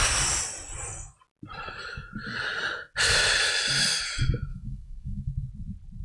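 A man sighing heavily into a close microphone. There are two long, breathy exhalations, one at the start and another about three seconds in, followed by faint low rustling.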